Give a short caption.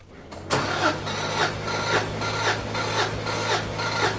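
Subaru GC8 Impreza STI's flat-four engine cranked over by its starter motor during a compression test, with the spark plugs out and a compression gauge screwed into one cylinder, so it does not fire.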